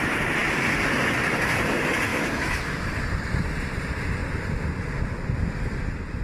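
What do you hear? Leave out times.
Diesel-hauled Jaffar Express passenger train passing at about 105 km/h over a low steel-girder bridge: a loud, steady rush of wheels and coaches on the rails.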